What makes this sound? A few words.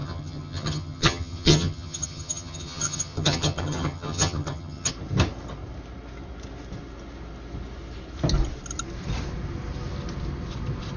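sink drain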